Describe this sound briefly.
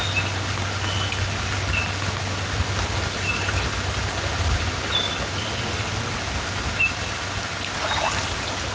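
Songbirds chirping in short, scattered high calls over faint outdoor background noise.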